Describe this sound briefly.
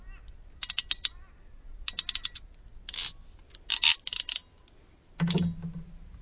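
Short runs of rapid metallic ratchet clicks from a hand tool being worked on an air-conditioning hose fitting, coming in several separate bursts.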